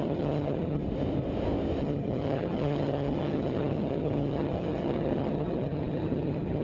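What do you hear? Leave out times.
Can-Am Renegade ATV running at a steady cruise along a dirt road: a deep, even rumble of engine and riding noise picked up by a camera mounted on the machine, with no marked revving.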